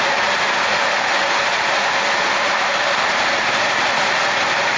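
Steady, even rushing of flowing water, a hiss that does not change.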